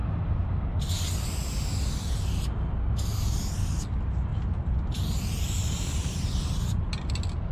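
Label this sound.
spray paint can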